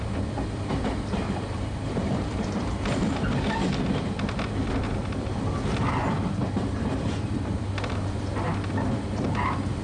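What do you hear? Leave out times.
Running noise inside a JR 115-series electric train's motor car at speed: a steady rumble of wheels on rail, with scattered clicks over the rail joints and a constant low traction-motor hum.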